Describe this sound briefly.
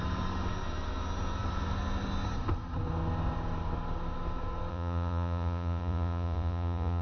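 Triumph TR4 race car's four-cylinder engine at full racing speed, heard from inside the cockpit, climbing in pitch again and again as it pulls through the gears with a drop at each gear change.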